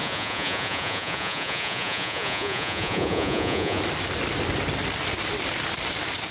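Steady rain falling on puddled ground and garden foliage, with a low rumble of thunder coming in about two and a half seconds in and rolling on underneath the rain.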